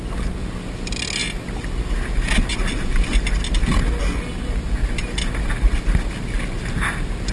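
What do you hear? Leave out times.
Water lapping and splashing against the hull of a Laser sailing dinghy under way, over a steady low rumble of wind on the microphone.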